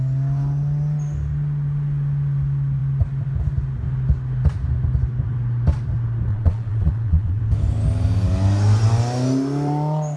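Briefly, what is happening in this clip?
2016 Subaru WRX's turbocharged flat-four running through a catless downpipe and Invidia R400 cat-back exhaust on a stage 2 tune with burble. The engine note falls and rises as the car is driven.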